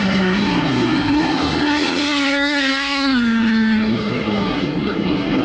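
Several midget race car engines running at steady, moderate revs after the race finish, one passing close by. The main engine note drops a step a little over three seconds in.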